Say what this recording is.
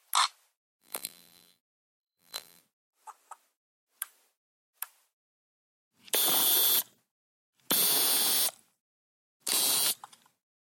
Sound effects > Objects / House appliances
Camera - Cheap Digicam (Lens, AF and Shutter)
A cheap Canon digicam turning on and off, autofocusing, zooming in and out and taking a photo. Recorded with a Zoom H2n, using only the mid microphone (single cardioid condenser)